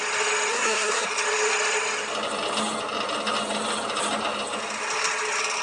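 Drill press running with a wire wheel in its chuck, scrubbing grime off a wood clamp's metal threaded spindles and then its pivots: a steady motor hum under a rough, scratchy hiss of wire on metal.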